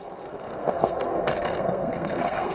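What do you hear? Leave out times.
Skateboard's hard wheels rolling over smooth skatepark concrete, with several sharp clacks of the board hitting the ground.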